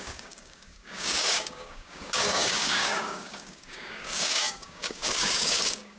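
Grain feed being scooped from a galvanized tub with a metal scoop and poured into a feed pan: about five short bursts of rattling, hissing grain.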